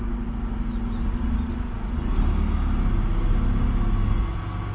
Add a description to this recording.
A different bin collection with better and more varied noises. The mics are about 3 metres from the truck as it passes by heading down the street.